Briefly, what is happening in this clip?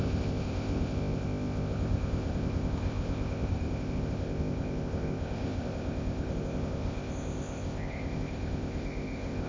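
Steady low rumble of trains standing in a station shed, with a faint steady high-pitched whine over it and no change in level.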